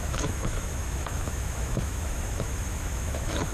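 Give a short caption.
Pen drawing short strokes on paper: faint scattered taps and scratches as the tip touches down and moves, irregularly spaced, over a steady low background hum.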